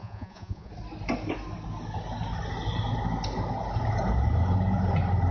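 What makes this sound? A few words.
excavator engine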